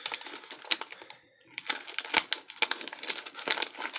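Hands prying and flexing a cardboard trading-card hanger box to open it, the card stock crinkling and giving off quick sharp clicks and rustles. A short lull comes in the first half, then the handling gets busier.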